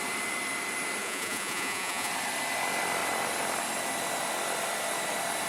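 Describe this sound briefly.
Wren MW54 model gas turbine in an RC helicopter, running loud.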